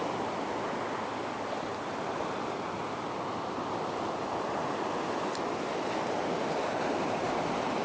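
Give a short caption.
Ocean surf breaking and washing up a sandy beach.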